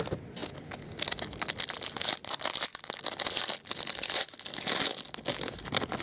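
Foil wrapper of a hockey card pack crinkling and tearing as it is handled and ripped open by hand, in several loud bursts.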